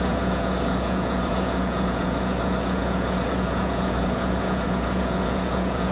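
Monarch 10EE toolmaker's lathe running steadily, its spindle turning at threading speed, with an even hum and a constant low tone.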